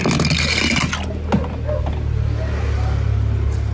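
A fast, dense clatter of clicks for about the first second, then a low steady rumble that swells slightly, with a brief click burst again near the end.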